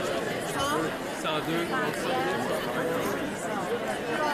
Montreal: Théâtre du Nouveau Monde - Théâtre du Nouveau Monde
equipment used: Ipod Nano with Belkin Interface
Entering the Theatre du Nouveau Monde for a presentation of Le Dragon Bleu by Robert Lepage
QC, Canada, 20 May 2009